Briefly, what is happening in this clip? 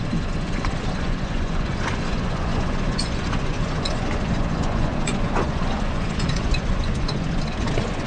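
Boat engine running steadily.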